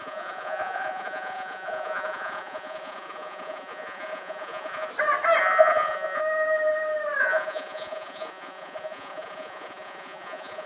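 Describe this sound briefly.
Rooster crowing.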